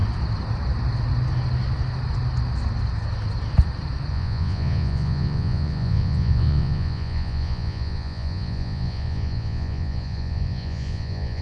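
Crickets chirping steadily and faintly in the background, over a low rumble, with a single sharp click about three seconds in.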